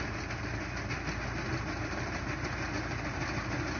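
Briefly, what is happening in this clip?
Tractor engine running steadily while driving a front-mounted wheat reaper through standing wheat.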